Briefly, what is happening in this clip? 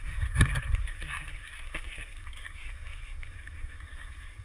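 Mountain bike rolling over a dirt trail: a steady rumble of tyres on the ground, with wind on the microphone.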